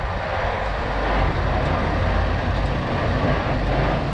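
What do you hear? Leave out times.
Scania S650 V8 truck on the move at low speed: steady engine rumble with road noise, heard through the open cab window.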